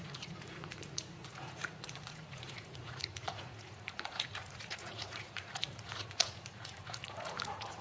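Hand pestle grinding and mashing wet peanut-and-tomato sambal in a clay mortar, giving irregular knocks and scrapes of the pestle against the earthenware.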